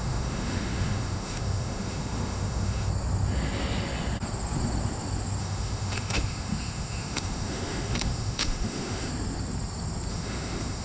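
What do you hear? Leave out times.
Steady high-pitched insect chorus droning throughout.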